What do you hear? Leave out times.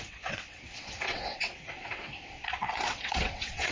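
A dog chewing its food off the floor: faint, irregular crunches and clicks.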